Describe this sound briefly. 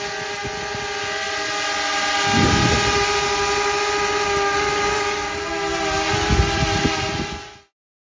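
DJI Mavic Mini quadcopter, fitted with propeller guards, hovering close by: its four propellers make a steady, high whine of several held tones.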